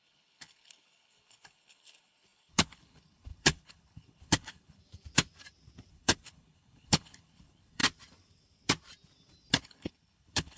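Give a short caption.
A pick digging into hard clay and soft rock.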